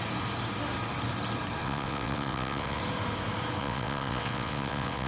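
Steady outdoor background noise: a low rumble with a hiss over it. A few faint light clicks in the first couple of seconds.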